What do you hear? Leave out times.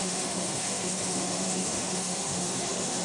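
CO2 laser cutting machine running as it cuts paper: a steady noise with a low hum.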